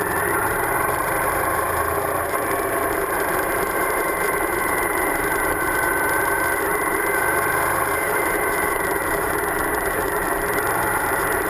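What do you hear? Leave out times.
Suzuki DL1000 V-Strom's V-twin engine running under way on a gravel road, its pitch rising and falling with the throttle, over a steady rush of wind and road noise.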